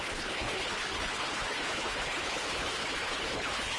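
Helicopter rotor and engine noise heard from inside the cabin with the door open: a loud, steady, rapid chopping that fills the recording during a hover.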